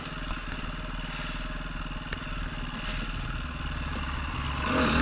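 KTM 350 EXC-F's single-cylinder four-stroke engine running as the bike rides a rough forest trail. Near the end it gets louder and there are several sharp knocks.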